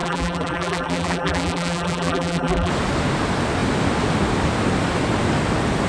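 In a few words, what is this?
ocean waves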